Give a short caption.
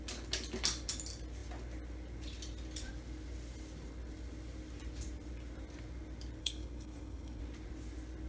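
Paintbrushes being set down one by one on a wooden tabletop: a series of sharp, irregular clacks, some in quick pairs, over a steady low room hum.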